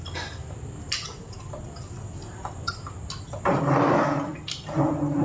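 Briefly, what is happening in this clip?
Close-up eating sounds: wet chewing and mouth clicks.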